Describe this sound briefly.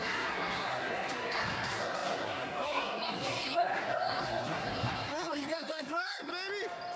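Game sound in a gymnasium: players and spectators calling out continuously while a basketball is dribbled on the hardwood court.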